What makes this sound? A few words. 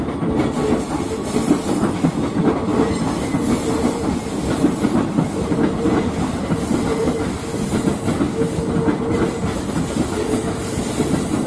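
diesel railcar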